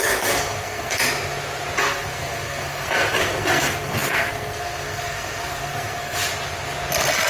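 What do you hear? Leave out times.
Pots, dishes and cutlery clinking and knocking as they are handled at a kitchen counter: scattered short clatters in several bunches, over a steady low hum.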